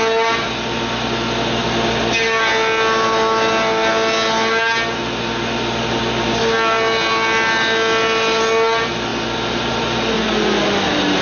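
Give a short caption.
Woodworking machine spinning a large 3.5-inch diameter bit (a spindle shaper).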